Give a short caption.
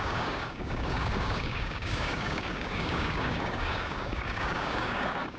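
Wind rushing over an action camera's microphone during a fast ski descent, mixed with the hiss and scrape of skis on packed snow, swelling and easing with the turns.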